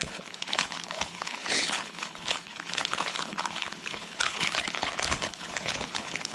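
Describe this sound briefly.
Packing material crinkling and rustling as a coin package is unwrapped by hand.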